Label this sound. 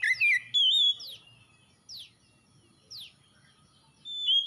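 magpie-robin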